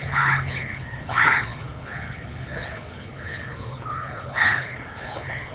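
Crows cawing: three loud, short caws, two close together about half a second and one and a half seconds in, and one more near the end, with fainter bird chirps between them over a steady low hum.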